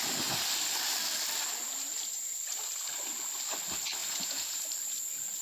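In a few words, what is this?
water splash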